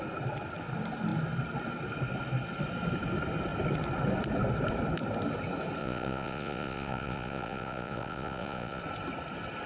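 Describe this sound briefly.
Underwater ambience through a camera housing.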